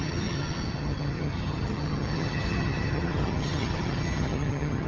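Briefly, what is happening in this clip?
Freight train of tank cars rolling slowly over a steel girder bridge: a steady low rumble of wheels on rail, with faint high wheel squeals coming and going.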